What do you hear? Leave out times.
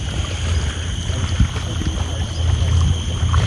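Wind buffeting the microphone with a steady low rumble, under a continuous high-pitched drone of insects from the mangrove jungle, with small splashes of paddles in the water.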